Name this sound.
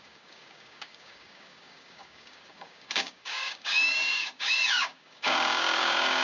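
drill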